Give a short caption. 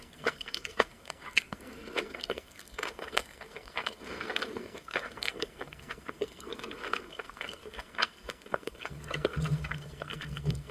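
Close-miked chewing of boiled pork and napa cabbage wraps: a steady run of crisp crunches and wet mouth clicks, with a few deeper thuds along the way.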